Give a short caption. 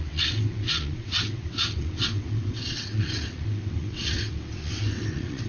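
Safety razor drawn through lathered stubble.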